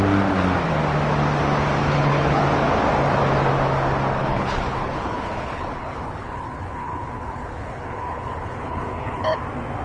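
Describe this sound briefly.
Airbus A320neo jet engines running at high power on the runway.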